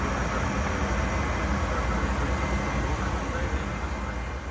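Steady drone of an airliner in flight heard from inside the cabin, engines and airflow, fading out near the end.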